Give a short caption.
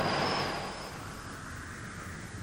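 A car approaching along an open road and passing.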